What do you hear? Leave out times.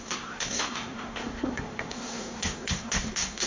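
A few dull knocks as the Weihrauch HW85/HW95 action is handled out of its wooden stock.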